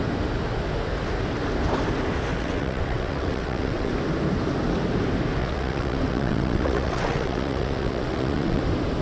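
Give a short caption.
Steady rush of floodwater pouring through open dam flood gates and churning past a jon boat below the spillway, with wind buffeting the camera microphone. A few faint ticks sound now and then over it.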